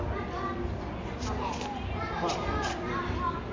A group of students gathered noisy conversation, Sony ECM-MS907, Sony Hi-MD MZ-RH1 (SoundMap20120329- 29)